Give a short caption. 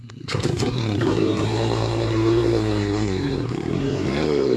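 Single-cylinder four-stroke pit bike engine under way on a rough dirt trail, its pitch rising and falling with the throttle, with clattering from the bike over the bumps.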